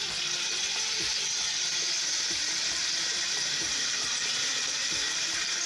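Lamb trotters and sliced onions sizzling steadily in hot oil in a steel cooking pot.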